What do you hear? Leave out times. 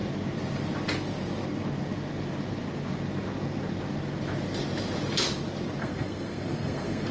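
Utensils and dishwasher racks being handled.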